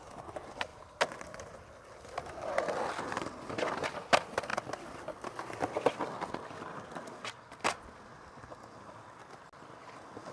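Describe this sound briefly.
Skateboard wheels rolling on pavement, broken by sharp clacks of the board popping and landing.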